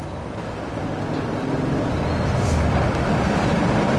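A low rumble with no speech over it, swelling steadily louder.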